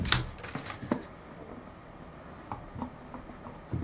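A few soft knocks and scrapes in the first second or so as hands handle a cardboard trading-card box, then a few faint ticks.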